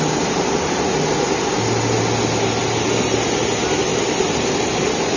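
Hot-spring geyser jetting hot water and steam up from between rocks: a steady rushing hiss that does not change.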